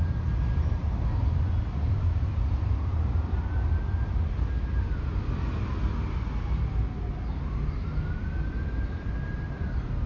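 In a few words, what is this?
siren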